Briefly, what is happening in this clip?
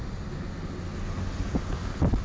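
A car driving along: steady engine and road rumble, with wind buffeting the microphone.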